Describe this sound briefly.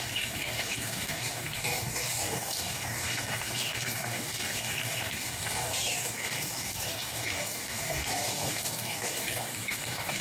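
Beef pieces and ginger-garlic paste frying in oil in a pot, with a steady sizzling and bubbling of the meat's released juices.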